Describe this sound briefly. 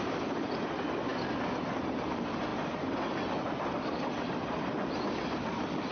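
Freight cars of a long mixed freight train rolling past at speed close by: a steady, loud rumble and rattle of wheels and car bodies, with wheels clicking over rail joints.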